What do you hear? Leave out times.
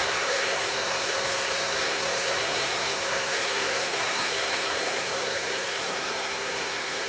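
A 4x6 horizontal metal-cutting band saw, driven by a treadmill DC motor on a variable-speed controller, running and sawing through 3/4-inch 1018 steel.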